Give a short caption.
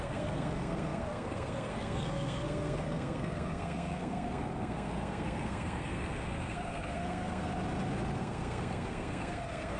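Go-kart motor running hard through a lap, heard from on board the kart. Its pitch rises and falls several times as the kart speeds up along the straights and slows into the corners.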